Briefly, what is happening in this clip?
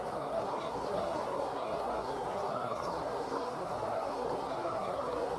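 Steady outdoor background rush, even in level.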